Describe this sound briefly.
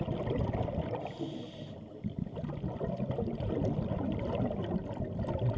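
Scuba regulator breathing heard underwater.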